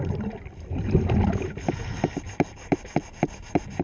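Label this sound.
scouring pad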